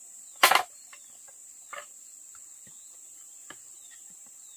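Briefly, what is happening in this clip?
Sharp blows of a tool striking wood: scattered strikes.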